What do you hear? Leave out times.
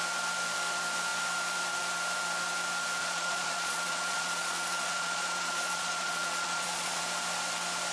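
Motor-driven generator test rig spinning up.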